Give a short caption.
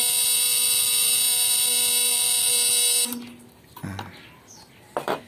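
Homemade battery-powered step-up inverter for electric fishing of tilapia, buzzing steadily with a high whine while it lights a halogen bulb. That it can light a halogen bulb and not just an LED is the sign that it is strong enough to shock tilapia.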